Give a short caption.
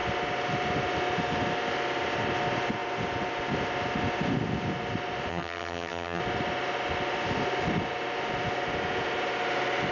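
Motorboat engine running steadily under way, with wind buffeting the microphone in irregular low gusts.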